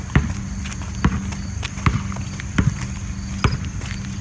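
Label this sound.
footsteps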